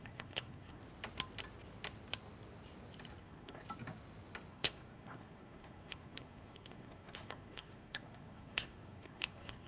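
Irregular light clicks and taps of small hard computer parts being handled, with sharper clicks about five and nine seconds in.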